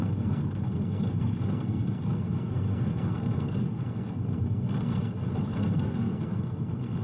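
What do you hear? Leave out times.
Vehicle driving on a dirt road, heard from inside the cabin: a steady low rumble of engine and tyres on the dirt.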